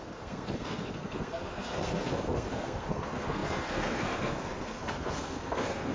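Tram running along the rails, a steady rumble of wheels on track with a few sharp clicks and knocks from the rail joints and points.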